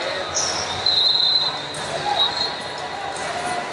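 Echoing sports-arena background: distant voices and gym noise, with a thin, high steady tone lasting about a second, starting about a second in.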